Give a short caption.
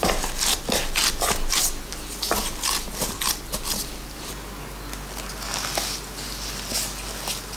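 Gloved hands pressing soft bread dough down into a metal loaf pan, with faint scattered taps and knocks against the pan.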